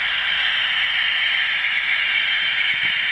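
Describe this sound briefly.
OO gauge model train running along the track, a steady high whirr of its wheels and motor picked up by a camera riding on the train.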